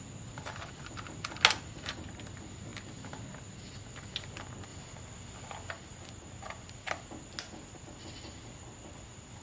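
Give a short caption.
Scattered plastic clicks, taps and rattles of a Husqvarna 323L string trimmer's engine cover and parts being handled and fitted back on by hand.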